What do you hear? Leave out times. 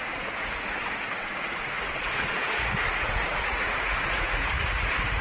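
Steady rush of water lapping and flowing.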